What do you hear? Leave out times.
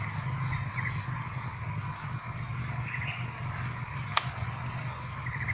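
Outdoor riverside ambience: a steady high insect drone under a low steady hum.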